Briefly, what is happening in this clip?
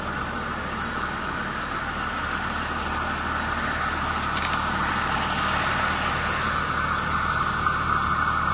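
ÖBB class 2067 diesel shunting locomotive running steadily as it approaches, its engine sound growing gradually louder.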